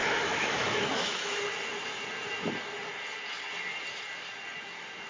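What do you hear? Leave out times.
Container freight train's wagons rolling past on the rails, the wheels giving a steady high whine over the running noise. The sound fades steadily as the tail of the train pulls away.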